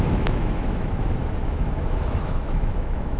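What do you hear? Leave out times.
Steady wind rush over the microphone of a motorcycle riding at road speed, with a low rumble underneath.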